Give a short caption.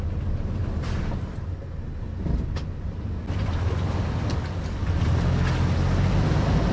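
Toyota Land Cruiser 80 series' 4.5-litre straight-six engine working off-road.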